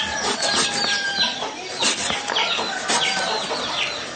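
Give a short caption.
A rooster crowing, with chickens clucking, over a rapid high chirping trill. Later come sharp taps of a knife on a wooden chopping board.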